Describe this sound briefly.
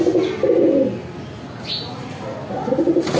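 Domestic pigeons cooing again and again in low, warbling phrases.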